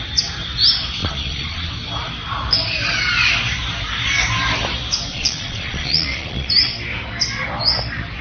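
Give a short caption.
Small birds chirping: many short, high chirps repeating throughout, over a steady low background rumble.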